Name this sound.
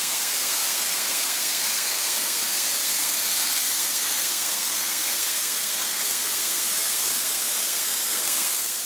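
waterfall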